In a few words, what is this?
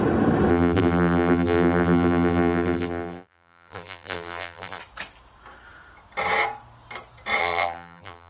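file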